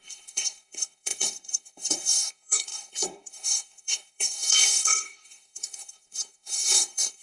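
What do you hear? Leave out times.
Toddler sucking and biting on a lemon half: scattered wet mouth clicks and smacks.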